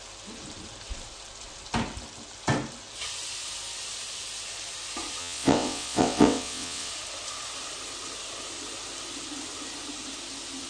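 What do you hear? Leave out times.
Spiced curry masala sizzling and bubbling in a wok.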